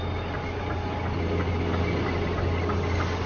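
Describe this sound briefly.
Steady low engine rumble of a heavy machine running, like a crawler crane's engine, as the model crane moves into place, with a few faint clicks.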